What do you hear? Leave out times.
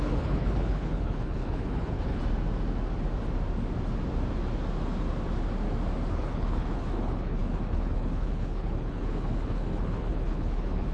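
Steady road and city-traffic noise heard from a car driving along downtown streets, mostly a low rumble.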